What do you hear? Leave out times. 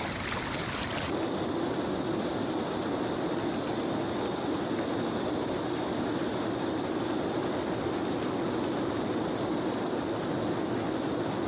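Shallow river riffle rushing steadily.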